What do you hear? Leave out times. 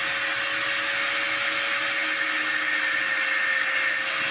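Handheld electric angle grinder running steadily, its abrasive disc grinding into the steel clamp end of a motorcycle kick-start lever where the bolt snapped off.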